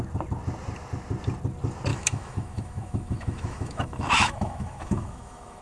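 Boat engine idling with a quick, even low throb. A brief splash from the hooked fish at the surface about four seconds in.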